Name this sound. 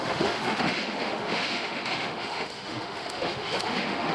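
skis on snow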